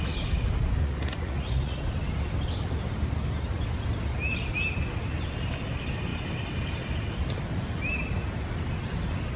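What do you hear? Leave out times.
Outdoor ambience: birds chirping now and then in short, high notes over a steady low rumble.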